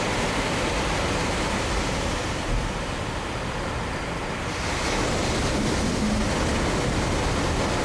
Sidi Ifni, Hotel Ait Baamrane, Ocean
Africa, Morocco, ocean